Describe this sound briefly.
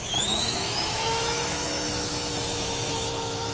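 A CopterX 450SE electric RC helicopter flying, with a steady whine from its motor and rotor that wavers in pitch with throttle.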